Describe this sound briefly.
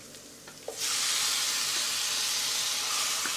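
Marinated chicken going into a hot non-stick pan of fried onions and oil.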